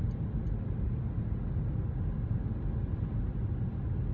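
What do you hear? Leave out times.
Steady low rumble of road and engine noise inside a car cruising on the highway.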